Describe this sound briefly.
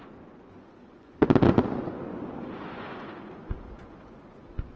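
Aerial firework shells bursting.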